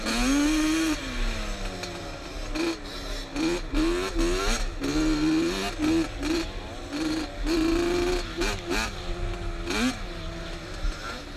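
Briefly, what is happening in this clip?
Yamaha Banshee's two-stroke twin-cylinder quad engine, recorded on the rider's helmet.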